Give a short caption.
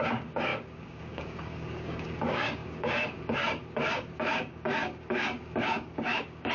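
A metal file drawn quickly back and forth along a panel edge, trimming off the excess iron-on edge banding.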